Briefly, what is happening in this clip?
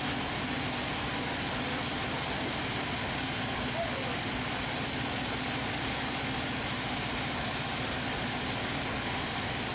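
Large log band saw mill running steadily at idle, its drive engine and band turning with an even, unbroken noise while no log is being cut.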